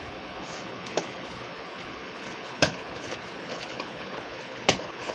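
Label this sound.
VHS tape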